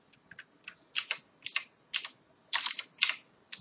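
Computer keyboard being typed on: a dozen or so short, sharp keystrokes at an uneven pace.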